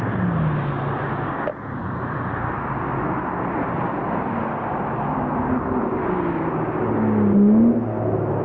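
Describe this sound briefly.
Sports car engines on a race track. First the Spyker C8 Aileron's V8 is heard heading away, its note falling.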